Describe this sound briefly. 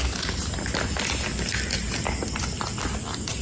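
A hungry kitten eating, with small, irregular clicks and smacks of chewing.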